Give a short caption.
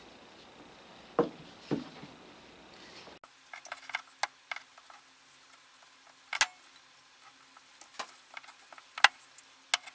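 Steel piano wire being wound into a coil spring around a screwdriver shaft clamped in locking pliers: irregular sharp metallic clicks and clinks as wire and tools knock together.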